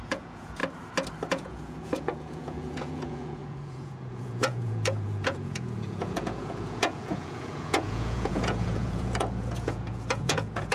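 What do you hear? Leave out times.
Steel pry bar levering a Jeep Grand Cherokee's lower steering shaft U-joint off the steering gearbox's splined input shaft: repeated sharp metal clanks and clicks as the stuck joint works loose, over a low hum.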